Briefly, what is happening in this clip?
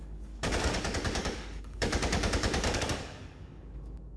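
Rifle gunfire in a shootout.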